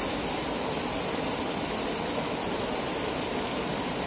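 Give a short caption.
Mountain river spilling over a low rock ledge in small falls, a steady rush of water.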